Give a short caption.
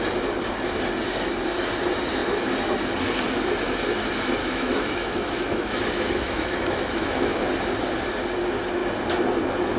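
Electric commuter train running over jointed track and switches, heard from its rear cab.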